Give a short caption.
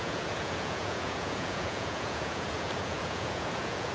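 Steady, even rushing noise that does not change.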